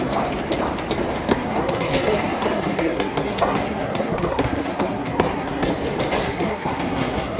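Footsteps clicking on a hard tiled floor in an echoing underground subway passage, a few steps a second, over a steady background noise of the station.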